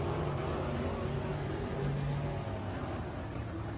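Engines of several Pro-Truck dirt-track race trucks running at racing speed around the oval, their engine tones shifting in pitch as the trucks go by.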